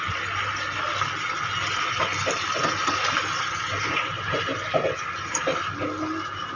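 Steady hiss of a frying pan of sauce cooking on a gas stove, with soft scraping and dabbing in the middle as a silicone brush spreads sauce over chicken satay skewers in the pan.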